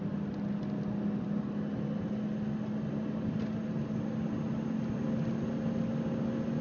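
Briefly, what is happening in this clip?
Holden VS Commodore's supercharged L67 V6, fitted with an aftermarket exhaust and cold air intake, accelerating hard at high speed, heard from inside the cabin over road and wind noise.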